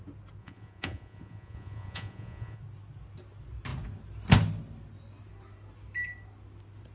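Microwave oven being loaded and set: a few light clicks and knocks as the bowl goes onto the turntable, the door shut with one loud thump about four seconds in, then three short, high keypad beeps as the power setting is chosen. A low steady hum runs underneath.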